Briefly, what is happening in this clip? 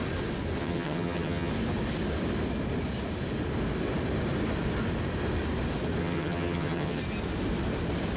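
CSX freight train's cars rolling steadily past a grade crossing: a continuous rumble and clatter of steel wheels on the rails.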